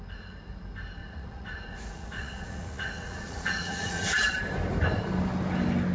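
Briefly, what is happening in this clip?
GO Transit bilevel commuter train rolling into a station platform and braking.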